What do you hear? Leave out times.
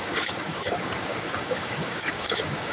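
Creek water running over rocks.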